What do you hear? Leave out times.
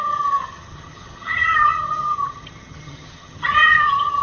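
Kitten meowing over and over.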